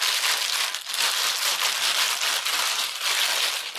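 Clear plastic packaging bag crinkling and rustling as a statue is worked out of it: a dense, continuous crackle that fades near the end.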